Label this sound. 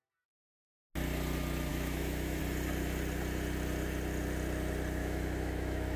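log splitter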